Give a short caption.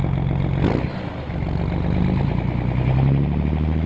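Diesel tractor engine running steadily.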